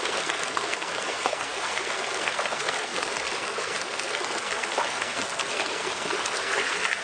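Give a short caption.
Frogs calling at night in rapid, repeated chirps.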